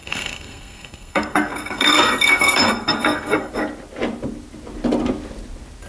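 Metal clinking and ringing as a round metal bar is knocked against the mini lathe's three-jaw chuck, the loudest cluster about one and a half seconds in, followed by lighter scattered clicks of the chuck key turning in the chuck.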